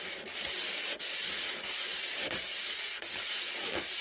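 Close-up rubbing and scratching made by fingers working right at the phone's microphone: a steady hiss with a few sharp clicks.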